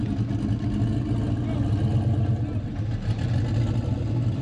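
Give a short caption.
Turbocharged Chevrolet Malibu engine idling steadily, with people talking in the background.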